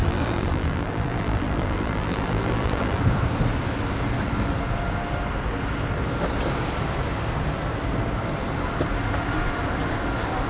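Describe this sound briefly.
Continuous rumble of a longboard's wheels rolling over tarmac and paving, over steady road traffic with cars and heavier vehicles passing.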